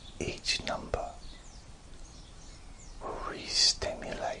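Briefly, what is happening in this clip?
A man whispering close to the microphone in short, slow phrases with pauses between them, the s-sounds sharp and hissy.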